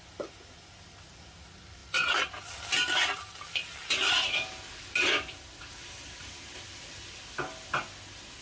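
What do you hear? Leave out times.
A utensil stirring and scraping food in a frying pan, with food sizzling.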